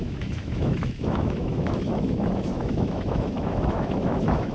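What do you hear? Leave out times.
2017 Scott Gambler 720 downhill mountain bike descending a rocky, rooty dirt trail, heard from a helmet camera. Tyres grind over dirt and rock, the bike knocks and rattles over the bumps, and wind rushes over the microphone.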